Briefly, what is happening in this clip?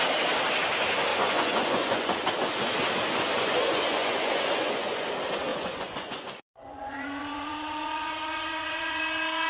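Norfolk & Western steam locomotive whistle blowing a long blast.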